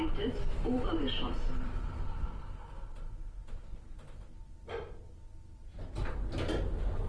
wolfsburg, hotel, elevator
A german speaking elevator in a hotel
Part 1 - arrival and drive upwards
soundmap d - social ambiences and topographic field recordings
Wolfsburg, Germany